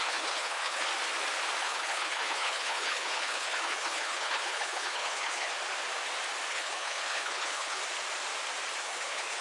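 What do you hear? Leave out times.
Rushing water of a forest river, a steady, unbroken sound.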